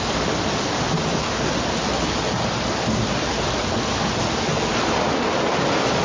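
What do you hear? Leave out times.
Steady rush of running water in a polar bear pool.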